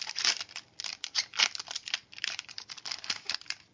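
Foil wrapper of an Upper Deck hockey card pack crinkling in the hands as it is opened, in irregular crackles that are loudest at the start and stop just before the end.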